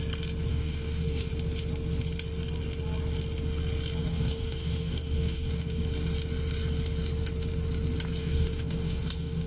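Crackling and sizzling of stick (SMAW) arc welding, irregular and continuous, over a steady machine hum with one constant tone.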